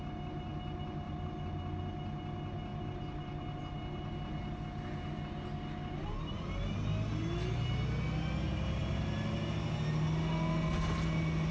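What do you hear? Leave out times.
MAN NL223 city bus's diesel engine heard from inside the passenger cabin: running steadily at idle.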